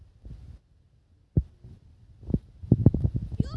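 Close, bumpy handling noise as a small dog plays right against the phone: a single sharp knock about a second in, then a quick run of knocks and fur rubbing. Near the end the dog gives a short, high, rising whine.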